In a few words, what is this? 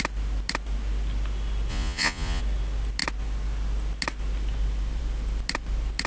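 mouse click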